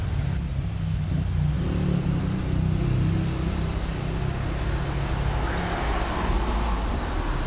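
City road traffic: a steady low engine rumble, with a swell of passing-vehicle hiss about five and a half seconds in.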